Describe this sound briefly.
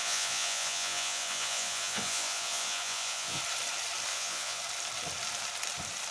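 Okra, onion and tomato sizzling as they fry in a non-stick wok.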